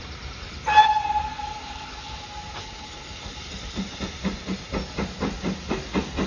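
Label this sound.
steam locomotive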